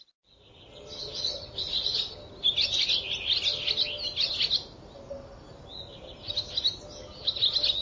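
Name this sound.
bird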